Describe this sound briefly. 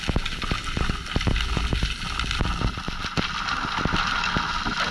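Underwater sound picked up by a camera in its waterproof housing: many scattered clicks and crackles over a steady wash of water noise.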